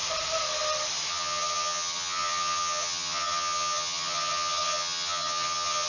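Haas CNC mill roughing a bevel into a hardened-steel knife blade. The cutter's whining tone comes and goes about once a second as the tool makes its passes, over a steady hiss from the air blast and the low hum of the spindle.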